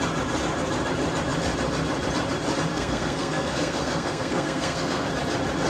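An engine running steadily: a low, even drone that does not change.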